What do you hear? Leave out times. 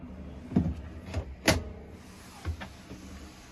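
A kitchen cabinet drawer on soft-close slides sliding shut.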